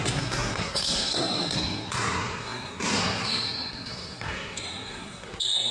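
Basketball bouncing on a gym floor in uneven thuds that echo in the hall, the loudest at the very start and again near the end, mixed with short high-pitched squeaks of sneakers on the court.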